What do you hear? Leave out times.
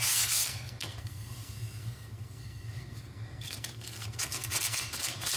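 Hand sanding the edges of pine boards with a piece of 100-grit sandpaper in fast back-and-forth strokes.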